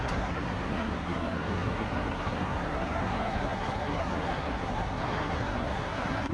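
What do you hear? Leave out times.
Steady roadway traffic noise with an idling engine's low, even hum beneath it.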